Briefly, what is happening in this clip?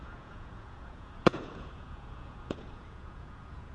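Consumer 200-gram aerial repeater cake firing one shot at a time.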